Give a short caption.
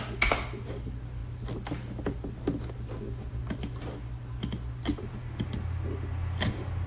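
Computer keyboard keys and mouse clicks, tapped at irregular intervals over a steady low hum.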